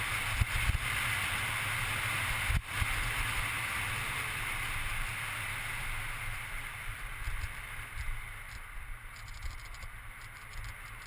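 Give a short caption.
Wind rushing over a bike-mounted GoPro camera's microphone, with tyre rumble from a Scott Scale 10 mountain bike descending fast on asphalt.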